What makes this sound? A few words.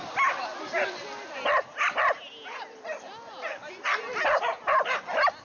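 dog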